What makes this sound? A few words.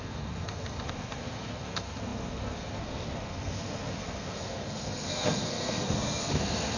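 car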